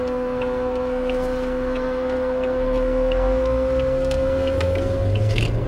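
Cabin sound of a SAAB 9-5 Aero's turbocharged four-cylinder as the car pulls away from a standstill: low engine and road rumble building from about three seconds in. Throughout, a steady humming tone and faint regular ticking about three times a second, which stop just before the end.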